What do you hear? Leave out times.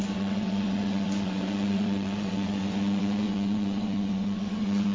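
2012 SMW traction elevator car travelling through its shaft: a steady hum from the lift's drive starts as the car sets off, with a scatter of light clicks and ticks along the way.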